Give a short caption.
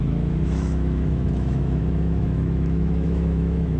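Polaris RZR side-by-side engine running under way on a dirt trail.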